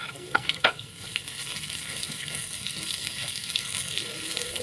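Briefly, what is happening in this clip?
Garlic and shallots sizzling in hot cooking oil in a pan.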